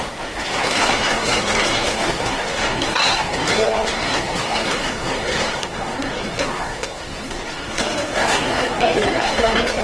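Indistinct background chatter of several people in a busy room, with a few light knocks and clicks, the sharpest about three seconds in.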